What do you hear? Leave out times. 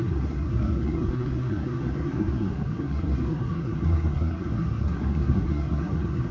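Cabin noise of a Boeing 777 taxiing, heard from inside.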